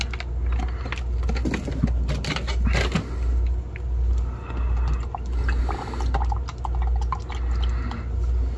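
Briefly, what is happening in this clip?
Instant coffee powder being stirred into cold water in a glass measuring cup: liquid swishing, with irregular clicks and taps of the utensil against the glass.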